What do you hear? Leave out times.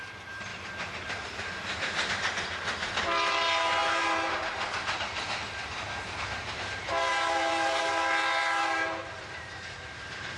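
BNSF GE diesel locomotive sounding its multi-chime air horn in the grade-crossing pattern (long, long, short, long) over the rumble of its engine and wheels clattering on the rails.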